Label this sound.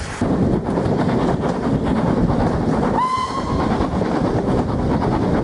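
steam whistle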